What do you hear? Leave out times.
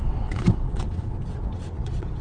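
Baseball trading cards being handled and flipped through by hand: faint scattered clicks and rustles over a low background hum.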